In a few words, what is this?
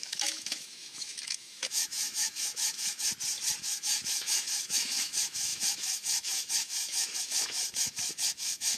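bow saw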